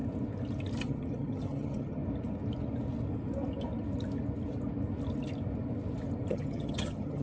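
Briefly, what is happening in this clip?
Water running and dripping into a stainless steel kitchen sink as a bunch of leafy greens is rinsed and shaken by hand.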